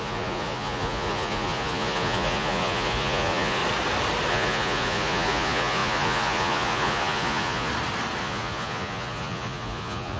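O scale model train running along its track: a steady rolling noise of metal wheels on rail that grows louder as the cars pass close by around the middle, then eases off.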